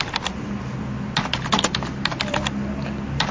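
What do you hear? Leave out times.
Typing on a laptop keyboard: three short bursts of quick key clicks with brief pauses between them.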